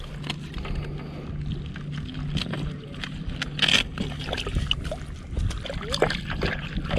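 Water splashing and dripping as a speckled trout and a landing net are handled at the water's surface, with a sharper splash about three and a half seconds in.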